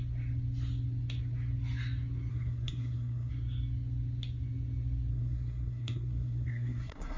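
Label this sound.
hum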